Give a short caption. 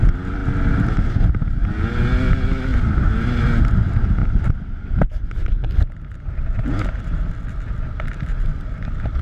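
KTM 300 EXC's single-cylinder two-stroke engine revving up and down repeatedly as the bike is ridden hard over rough ground, with a few sharp knocks.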